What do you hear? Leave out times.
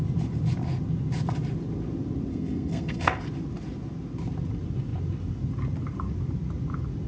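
Kitchen knife chopping an onion on a wooden cutting board: sharp, irregular knocks of the blade on the board over a steady low hum.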